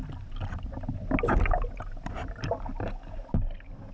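Muffled underwater sound heard through a camera housing: water moving against the housing, with irregular clicks and knocks and a sharper knock about three and a half seconds in and again near the end.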